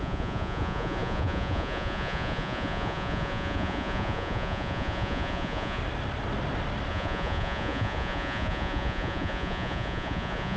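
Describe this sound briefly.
Motorbike engine running steadily while riding along a road, with a low engine hum under a constant rush of wind and road noise.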